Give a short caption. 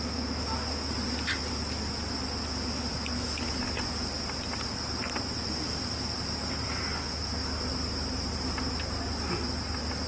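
Steady high-pitched insect shrilling that holds one unbroken tone, over a low steady hum.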